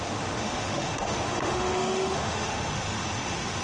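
Steady hiss of background noise, with a few faint clicks between about one and one and a half seconds in and a faint thin tone held for a couple of seconds.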